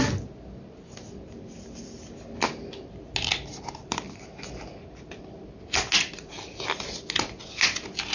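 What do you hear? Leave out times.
Handling noise from SSD retail packaging.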